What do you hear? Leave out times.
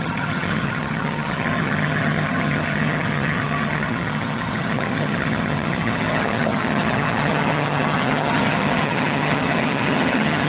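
Kubota M5700 tractor's diesel engine idling steadily.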